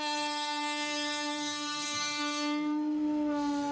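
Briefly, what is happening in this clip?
Electric locomotive horn sounding in two long blasts.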